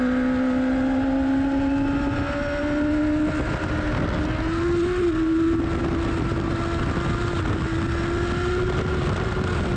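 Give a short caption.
Superbike inline-four engine running hard on track, with heavy wind rush.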